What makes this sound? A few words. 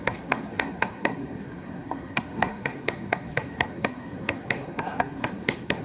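knife chopping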